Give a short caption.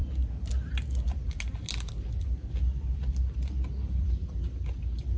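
Hand-peeling and eating boiled giant tiger prawns: shells crackling and snapping as they are pulled off.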